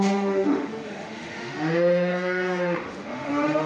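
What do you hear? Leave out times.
Cattle mooing: four long, low calls one after another.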